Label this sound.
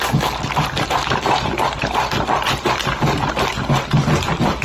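plastic packaging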